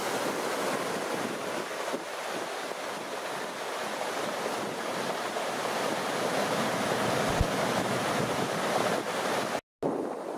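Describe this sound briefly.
Steady rush of wind on the microphone and water churning along a moving boat on the lake, with no distinct engine tone.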